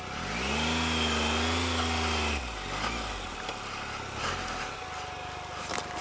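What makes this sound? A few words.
motorcycle engine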